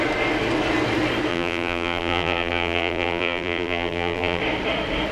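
3-rail O-scale model trains running on the layout: a steady mechanical rumble of wheels and gearing on the track. From about one and a half seconds in there is a fast, even clicking.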